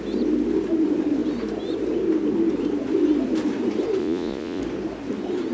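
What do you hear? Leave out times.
A loft full of caged Thai Titan meat pigeons cooing together in a steady, overlapping chorus.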